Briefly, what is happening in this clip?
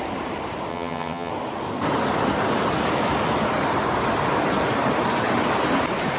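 Shallow creek water rushing over rocks and through small cascades as a steady rush.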